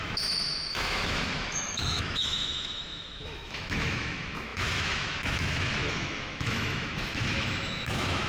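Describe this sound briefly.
A basketball bouncing and thudding on a hardwood gym floor, the thumps ringing in the large hall, with short squeaks from sneakers several times.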